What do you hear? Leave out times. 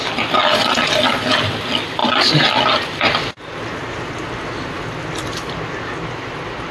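Metal slotted spoon stirring chilli paste into a masala in a clay pot.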